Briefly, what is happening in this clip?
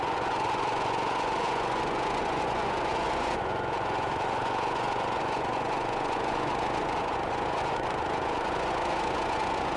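Honda Tornado 250's single-cylinder four-stroke engine running under way, loud and close, mixed with wind and road rumble.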